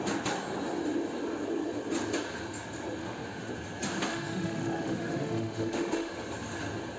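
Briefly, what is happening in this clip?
Passenger train running along the track, heard from inside the coach: a steady rolling rumble and hum from the wheels on the rails, with irregular sharp clicks as the wheels pass over rail joints.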